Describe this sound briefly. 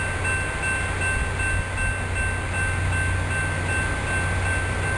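LORAM RG311 rail grinder working the track at a distance: a steady low diesel drone under a wash of noise, with two thin steady high tones.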